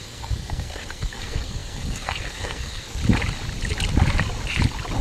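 River water sloshing and splashing as a hooked channel catfish is drawn through the surface toward a wading angler, with a few louder splashes in the second half.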